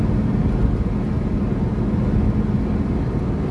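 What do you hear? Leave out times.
Steady low rumble of engine and tyre noise inside a car's cabin while it drives along a highway.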